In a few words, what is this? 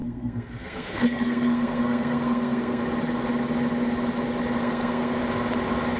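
blower fan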